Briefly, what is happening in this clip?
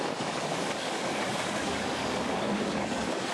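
Freight train cars rolling past close by, their steel wheels running on the rails in a loud, steady stream of noise.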